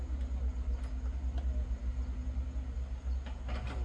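Diesel engines of excavators and a wheel loader running steadily as they dig, a deep low rumble with a steady hum.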